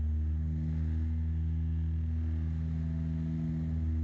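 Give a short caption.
Dash 8 turboprop's Pratt & Whitney Canada PW100-series engine and propeller running at low power, heard through the cabin as the aircraft taxis: a deep steady drone with a faint high turbine whine.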